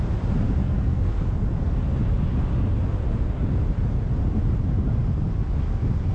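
A car driving: a steady, loud low rumble of road noise with wind noise on the microphone.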